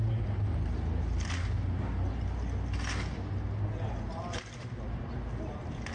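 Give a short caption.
Military drill team's rifle drill.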